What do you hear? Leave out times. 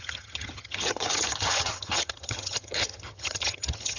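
Clear plastic wrapping on a CD case being torn and crinkled by hand.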